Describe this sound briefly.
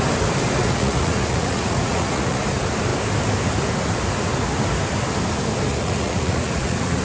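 White water of the Banias stream rushing over rocks and down small cascades.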